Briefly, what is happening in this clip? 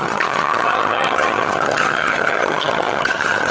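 Pickleball paddles hitting a plastic pickleball.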